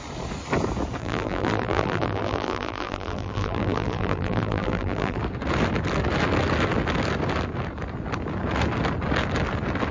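Strong wind buffeting the microphone, over the noise of rough sea surf.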